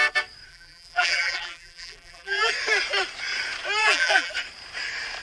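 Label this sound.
speech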